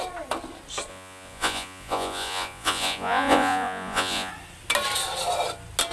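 A metal spatula scrapes and knocks against an aluminium wok as chilli spice paste is stirred, with the paste sizzling as it sautés. A short pitched call with bending pitch cuts through twice, just after the start and about three and a half seconds in.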